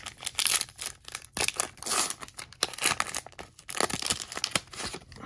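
Foil wrapper of an Upper Deck Series 1 hockey card pack being torn open and crinkled by hand. It is a run of sharp crackles that dies away near the end.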